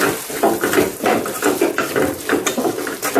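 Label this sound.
spatula stirring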